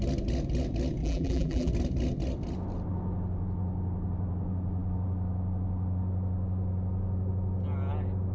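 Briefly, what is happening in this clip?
Supercharged LT4 V8 of a 2019 Corvette Z06, heard from inside the cabin.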